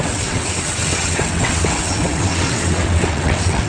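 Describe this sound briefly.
A loaded diesel freight train passing close by.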